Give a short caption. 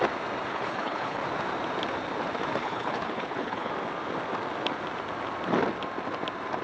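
Wind noise on the microphone of a pocket camcorder mounted on a BMW K1200R Sport motorcycle riding along a road.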